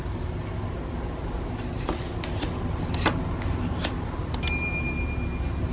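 A few light clicks, then a single bright ding about four and a half seconds in that rings on for about a second, over a low steady room hum.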